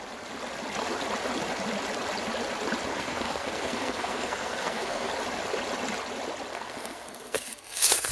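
Steady rush of a stream running. Near the end, a few footsteps crunch loudly on dry fallen leaves.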